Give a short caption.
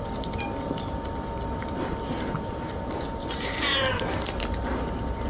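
Cats licking a squeeze-tube lickable treat with faint wet clicks, while a cat gives soft meows.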